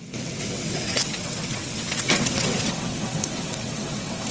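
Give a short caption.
Garlic and shallots sizzling in hot oil in a nonstick wok, stirred with a spatula that scrapes and taps the pan.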